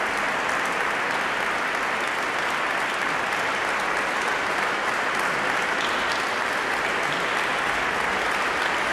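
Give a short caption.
Large audience applauding steadily in a reverberant cathedral, a dense unbroken clapping.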